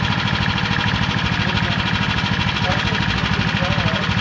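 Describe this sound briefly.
An engine runs steadily.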